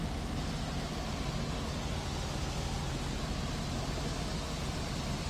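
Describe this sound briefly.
Helicopter engine and rotor noise heard from inside the cabin: steady and loud, with a low hum underneath.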